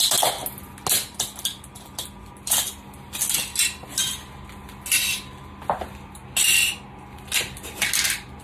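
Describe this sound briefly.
Stiletto heels clicking on a tile floor and crushing small toy cars: irregular sharp cracks and clatters of plastic breaking and small pieces scattering, with a few louder snaps.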